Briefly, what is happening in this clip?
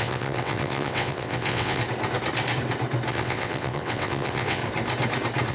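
Singer Quantum Stylist EM200 computerized embroidery machine stitching an embroidery design. Its needle works in a fast, steady clatter over the motor's hum, running on without stopping.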